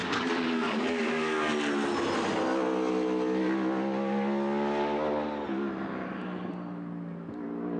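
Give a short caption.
Race car engines at full throttle, the pitch climbing high and dropping sharply at each upshift.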